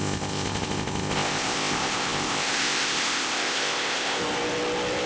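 Loud engine running, its pitch rising about two and a half seconds in and then held steady at high revs.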